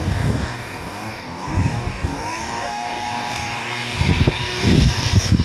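Gusty wind buffeting the microphone, easing about half a second in. In the lull a distant engine hums, its pitch rising and then holding steady. The buffeting returns strongly about a second before the end.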